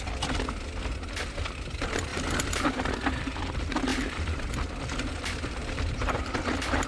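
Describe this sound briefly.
Enduro dirt bike running while riding off-road, under a heavy low rumble, with frequent sharp knocks throughout.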